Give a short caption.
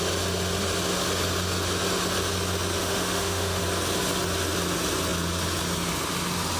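Kubota rice combine harvester running steadily close by, its engine keeping one constant low hum with no change in speed.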